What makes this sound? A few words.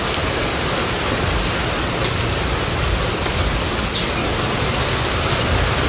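leaves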